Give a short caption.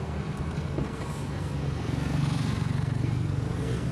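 Car and street traffic noise.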